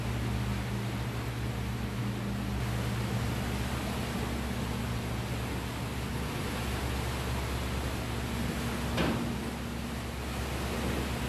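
Water rushing and churning as it pours in under a partly opened hydraulic sluice gate: a steady, loud rush of turbulent water with a steady low hum underneath. A short click sounds about eight and a half seconds in.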